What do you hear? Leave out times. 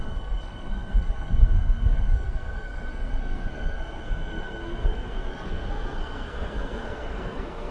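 Siemens Nexas electric multiple unit pulling away from the platform: a steady traction-motor whine that rises in pitch as it gathers speed, over the rumble of wheels on rail.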